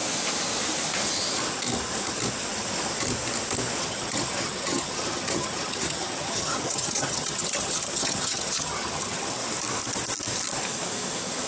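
Utility knife trimming excess window-screen mesh along the frame's edge: a run of short, sharp cutting strokes and clicks that come faster in the second half.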